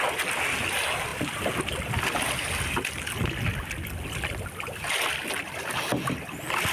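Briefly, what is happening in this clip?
Choppy sea waves splashing and slapping against the hull of a small wooden outrigger boat, with wind rushing over the microphone.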